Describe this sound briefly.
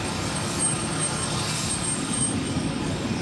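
Propeller engines of two aerobatic planes, an Extra 300S and an MX-2, droning overhead as they fly in formation.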